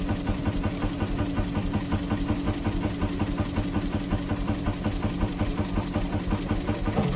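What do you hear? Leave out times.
Stationary hot-bulb engine running with a steady, even beat.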